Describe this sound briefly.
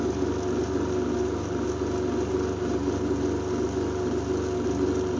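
Bench grinder running steadily with a constant motor hum while a single-point lathe tool bit is held against its grinding wheel.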